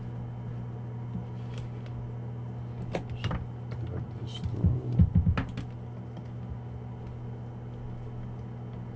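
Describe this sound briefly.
Hands handling cables and radio parts inside a foam-lined Pelican plastic hard case: scattered clicks and light knocks.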